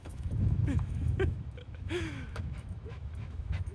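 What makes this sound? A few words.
dog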